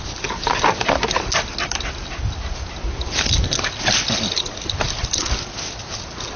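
Australian cattle dog playing fetch with a plastic flying disc: scattered clicks, knocks and rustling as the disc is brought back, taken and thrown, the sharpest knock about halfway through, with a few brief dog whines.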